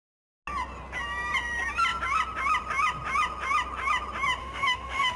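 Gulls calling: a fast run of short, repeated, downward-bending calls, about two or three a second, starting abruptly about half a second in.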